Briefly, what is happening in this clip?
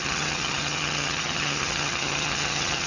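Small boat motor running steadily at an even pitch while the boat is under way.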